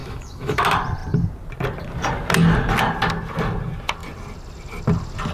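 Irregular sharp metallic clicks and snaps of hand tools working wire mesh against a wooden frame, about eight in a few seconds, the loudest a couple of seconds in.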